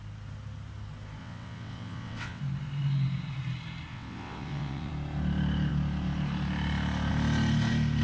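A motor vehicle's engine running, its steady hum growing louder over the last few seconds.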